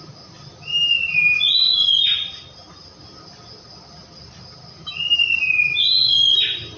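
A bird whistling the same two-note call twice, about four seconds apart: a lower, slightly falling whistle followed by a louder, higher note that drops away.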